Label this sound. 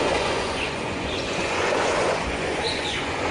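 waves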